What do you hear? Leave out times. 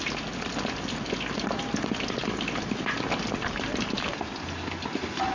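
Whole fish and duck eggs frying in a large wok of foaming oil.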